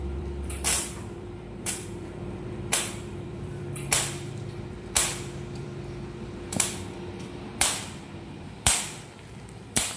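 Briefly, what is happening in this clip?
Electric arc welding on a cracked steel motorcycle frame, laid as short tack or stitch welds.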